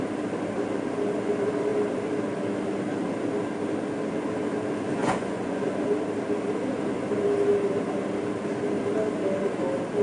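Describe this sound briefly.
A steady mechanical hum runs throughout, with a few short sharp knocks.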